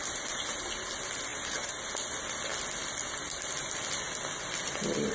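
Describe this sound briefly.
Oil sizzling steadily in a skillet as flour-coated balls deep-fry, a continuous high hiss.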